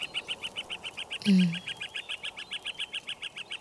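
A rapid, even series of high chirps, about seven a second, from an animal call in the background. A man's short 'ừ' grunt comes about one and a half seconds in.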